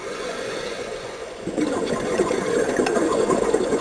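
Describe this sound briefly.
Scuba diver breathing through a regulator underwater.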